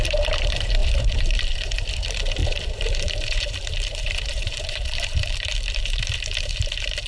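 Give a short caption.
Underwater ambience picked up by a submerged camera: a steady, muffled rush and rumble of moving seawater with faint crackling clicks.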